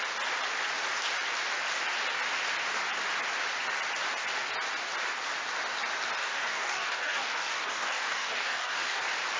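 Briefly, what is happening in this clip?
Congregation applauding.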